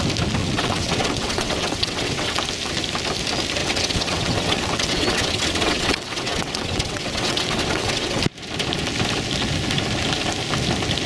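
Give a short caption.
Steady rain with a low rumble underneath during a thunderstorm.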